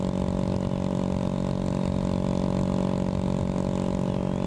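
Honda Grom's 125 cc single-cylinder engine idling steadily.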